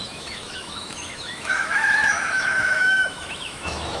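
A rooster crowing once, one long call of about a second and a half near the middle, over faint scattered chirps of small birds.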